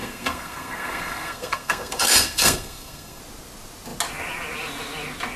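Denon DRS-610 cassette deck's motorized horizontal loading mechanism: a small motor whirs as the cassette door opens, with sharp mechanical clicks, the loudest a little over one and a half seconds in, then whirs again as the door closes and ends in clicks. A button click comes near the end.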